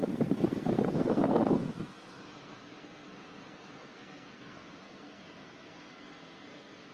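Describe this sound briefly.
A car's air-conditioning fan runs steadily inside the cabin with a constant blowing hum.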